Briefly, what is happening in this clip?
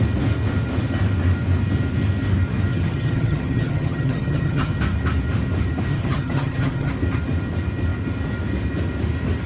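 Freight cars rolling past close by: a steady rumble of steel wheels on rail with rapid, irregular clicking over the rail joints and a faint steady high whine from the wheels.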